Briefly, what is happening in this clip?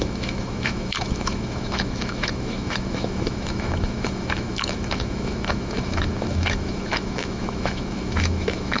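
Close-miked chewing as bossam is eaten: a run of small, quiet wet mouth clicks and crunches.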